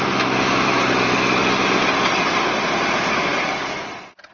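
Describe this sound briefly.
Tractor engines in several back-to-back clips.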